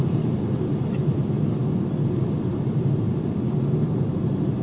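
Steady road noise inside the cabin of a 2013 Citroën C4 sedan cruising at about 80 km/h: an even, low rumble of tyres, wind and engine, which reads about 70 dB on a sound meter.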